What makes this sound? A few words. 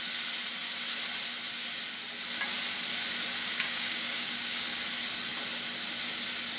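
frying food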